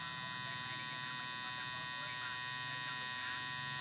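Tattoo machine buzzing steadily as its needle works ink into skin.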